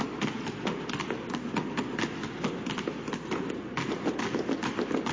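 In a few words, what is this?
basketball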